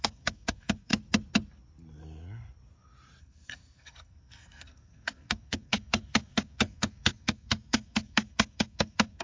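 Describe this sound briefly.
A hammer tapping a putty knife wedged under a transducer bonded to a boat hull with 5200 adhesive, driving the blade in to break the bond.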